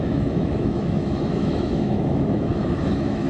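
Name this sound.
airplane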